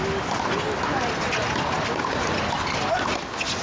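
Tennis ball being hit back and forth on a hard court: sharp knocks of racket strikes and ball bounces, the loudest about three seconds in, over the murmur of voices.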